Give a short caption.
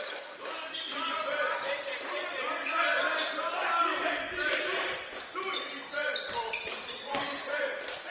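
Basketball being dribbled on a hardwood gym floor, scattered thumps, with players' voices calling out and echoing through the gymnasium.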